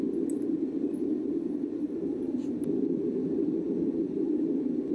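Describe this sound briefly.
Forge burner running steadily with an even, hissing rush while a steel billet heats to a bright yellow, with a few faint ticks.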